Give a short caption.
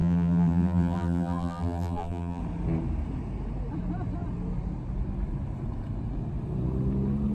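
Old cars driving past one after another over cobblestones, with low engine sound and tyre rumble on the cobbles.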